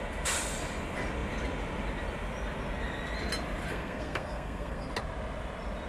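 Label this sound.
freight train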